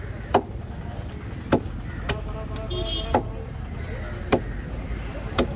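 A heavy knife chopping through yellowfin tuna flesh and striking a wooden cutting table: about seven sharp chops, roughly a second apart.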